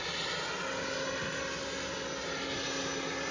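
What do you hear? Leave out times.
Helicopter sitting on a superyacht's helideck with its turbine engines running: a steady whine that slowly rises in pitch.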